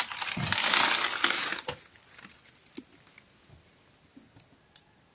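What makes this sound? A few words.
dry leaves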